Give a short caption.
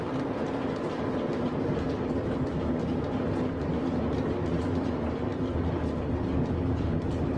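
1925 American 18-inch engine lathe, belt-driven from a line shaft, running under power with a steady hum and a constant rattling clatter from its drive.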